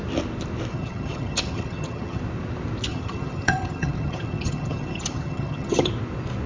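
Close-miked eating sounds: soft chewing and mouth clicks on fried galunggong fish and rice eaten by hand. A serving spoon makes a brief ringing clink against a glass soup bowl about three and a half seconds in, and again near the end.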